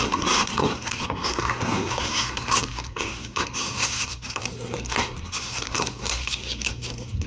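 Paper rustling and scattered soft clicks as the thick pages of a handmade junk journal are turned and handled, with one sharper tap about four and a half seconds in.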